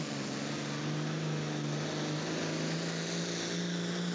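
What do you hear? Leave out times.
John Deere 4455 Pro Farm pulling tractor's turbocharged 466-cubic-inch diesel running flat out under load while pulling a weight-transfer sled.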